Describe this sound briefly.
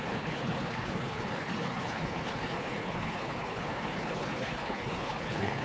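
Steady room noise: an even hiss with a low hum underneath, like an air conditioner or fan running, with no distinct events.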